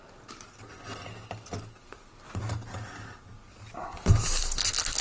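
Near quiet at first, then about four seconds in the crackling and crinkling of a trading-card pack wrapper being handled and torn open.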